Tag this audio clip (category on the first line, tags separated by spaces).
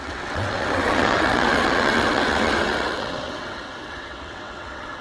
Soundscapes > Urban
Field-recording Railway Tram